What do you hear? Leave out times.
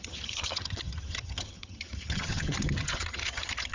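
Knife cutting into a plastic sausage package, with clicks, scratching and crinkling of the plastic.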